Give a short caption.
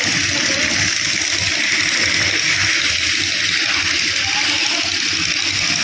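Pressure hose from a pump spraying a strong water jet onto flood silt on stone paving, washing the mud away: a steady rushing spray that does not let up.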